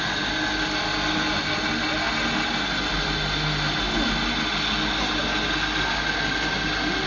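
Steady hum and whir of many industrial sewing machines running at once, with a few steady tones held throughout.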